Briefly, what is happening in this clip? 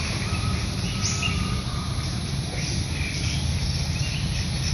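Outdoor rural ambience: a steady low rumble of wind on the microphone, with a few faint bird chirps.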